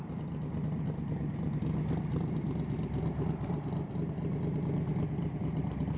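331-cubic-inch Ford V8 in a Mazda Miata race car idling steadily.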